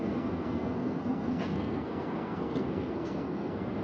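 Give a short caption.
Tram running along its track, heard from on board: a steady rumble of wheels on rail with a faint motor whine rising in pitch now and then.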